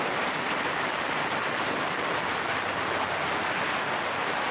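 Steady rain falling on a wet paved patio.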